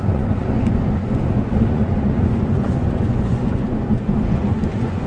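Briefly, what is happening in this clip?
Car driving at road speed, heard from inside the cabin: a steady engine hum under low tyre and road rumble.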